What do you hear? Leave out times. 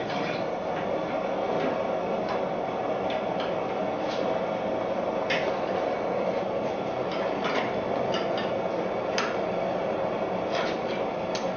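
Hammer blows on a red-hot steel hatchet head clamped in a bench vise.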